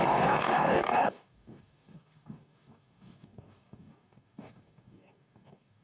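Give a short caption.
Recorded wild boar calling.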